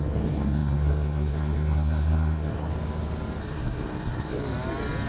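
Engine of a radio-controlled Cessna 182 model with a 20cc engine, flying overhead: a steady insect-like buzz whose pitch rises in the last second or so.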